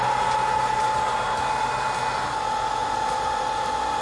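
A BGA rework station running, its hot-air heater blower giving a steady rushing noise with a constant high whine, the board held at reflow temperature for lifting off the processor. A low hum drops out about halfway through.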